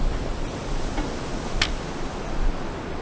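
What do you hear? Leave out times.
Rushing water from a side-launched ship's launch wave surging along the canal and washing over the bank, with wind buffeting the microphone as a low rumble.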